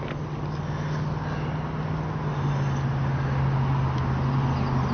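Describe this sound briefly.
A motor vehicle's engine humming steadily, slowly growing louder.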